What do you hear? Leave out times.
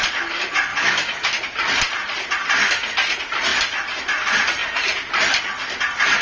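Metal-framed semi-automatic handloom being worked by hand, its beater and moving parts making a steady clatter of quick clicks and knocks.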